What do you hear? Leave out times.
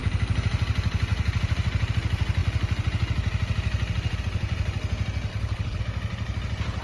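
Honda Rebel 250's single-cylinder engine idling steadily with an even, fast low thrum.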